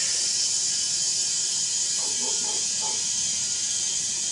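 Compressed air hissing steadily through an air-hose chuck into the valve stem of a riding-mower tractor tire as it is inflated. The hiss cuts off suddenly at the end as the chuck comes off the valve.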